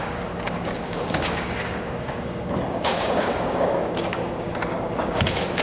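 A 5 iron striking a golf ball off a hitting mat near the end, a sharp click with a low thud under it. Several other sharp clicks come at scattered moments over a steady background noise.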